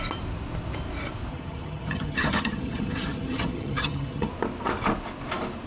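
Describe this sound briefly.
Steel drive parts (a sprocket, belt pulley and shaft) being fitted together by hand, giving scattered sharp metal clinks and knocks.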